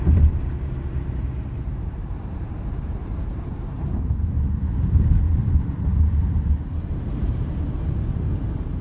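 Steady road and tyre noise with a low rumble, heard inside the cabin of a Hyundai Santa Fe driving at highway speed.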